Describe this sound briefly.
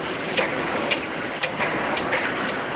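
Oil rig machinery ambience: a steady mechanical rumble and hiss with frequent irregular clanks and clicks.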